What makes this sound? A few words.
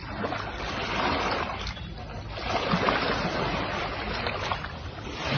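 waves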